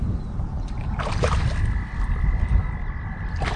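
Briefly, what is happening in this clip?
Wind rumbling on the microphone while a hooked bullhead splashes at the surface as it is reeled toward shore, in several short crackling bursts.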